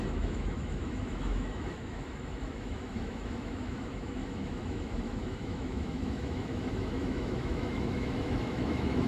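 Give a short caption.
Hitachi-built SRT Red Line electric commuter train running empty through a station without stopping.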